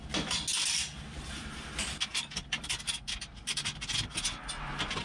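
Small metal clicks and rubbing as bolts and hardware are handled and set into the holes of a steel shelf C-channel lying on a wire grid, with a longer scrape about a second in.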